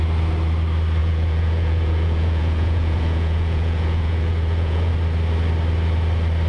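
Cessna 172's piston engine and propeller running steadily in level flight, heard from inside the cabin: a loud, even, low hum with a steady rush over it.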